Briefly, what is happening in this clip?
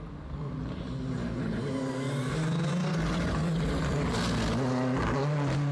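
Rally car engines at full throttle.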